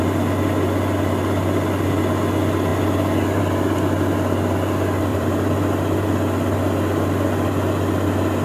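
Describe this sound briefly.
Sperry-New Holland 8070 combine harvester running steadily with a deep, even hum while its unloading auger pours threshed wheat grain.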